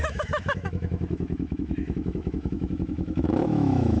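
Kawasaki Z400 parallel-twin engine idling with its muffler removed, sounding through the bare header pipe. A throttle blip dies away at the start and another comes about three seconds in, with a slip-on muffler held up to the outlet.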